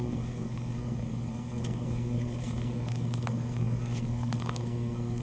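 A car engine idling with a steady low hum, with a few faint clicks over it.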